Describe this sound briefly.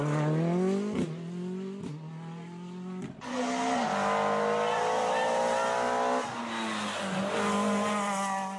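Rally cars at full throttle. A Ford Fiesta R5's turbocharged four-cylinder engine passes close, its note climbing through quick upshifts with a short break at each change.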